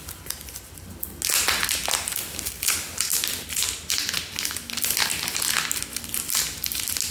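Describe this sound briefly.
Thin plastic film crinkling and crackling as it is peeled away from a lump of green slime.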